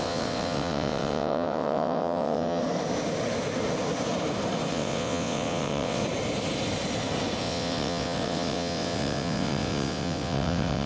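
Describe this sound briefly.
F-35B Lightning II's F135 turbofan jet engine running on the ground as the fighter taxis: a steady, loud rush of jet noise with high whining tones that shift in pitch.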